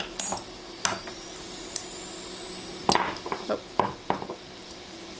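A metal teaspoon clinking against a small glass spice jar while scooping out cumin, a few separate sharp clicks. About three seconds in comes a quick cluster of knocks and clinks as the glass jars are handled and set down on a wooden table.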